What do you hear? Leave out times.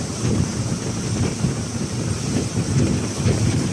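Wind buffeting the microphone aboard a small boat under way, a steady low rumble with the wash of water around the boat.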